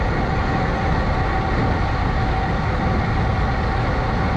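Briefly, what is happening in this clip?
Steady wind and road rush from a moving ride, with a constant high whine running through it and a few faint ticks.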